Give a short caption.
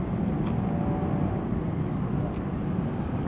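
Road traffic.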